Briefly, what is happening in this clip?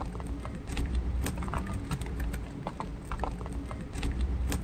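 A lionhead–Dutch mix rabbit chewing a long green leaf, a fast run of small crisp crunching clicks that goes on without a break.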